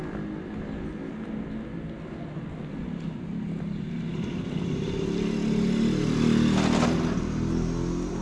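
A motor vehicle engine running, growing louder to a peak about six and a half seconds in as it passes close by, then easing off.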